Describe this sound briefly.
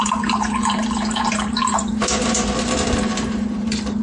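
Water poured from a glass into the bottom of an aluminium foil roasting pan, over a steady low hum.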